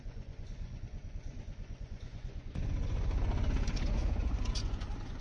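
Mahindra Jeeto mini-truck's engine, loaded with about 850 kg of wood, running at low revs with an even pulse, then revving hard about three seconds in as it pulls over the rough dirt track, easing off near the end.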